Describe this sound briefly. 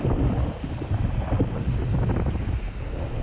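Wind buffeting an action camera's microphone while a wakeboard cuts across the water, with the hiss of spray off the board.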